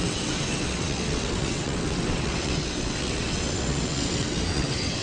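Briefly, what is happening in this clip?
Freight train cars rolling past, the steel wheels squealing in high, thin tones that come and go over the steady running noise of the train.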